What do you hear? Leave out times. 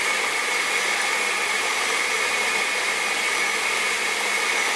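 Countertop blender with a glass jar running steadily, puréeing a thick chile adobo of soaked chiles, garlic and vinegar. The mix is thick enough that the blender would not pull it, so more vinegar is poured in while it runs.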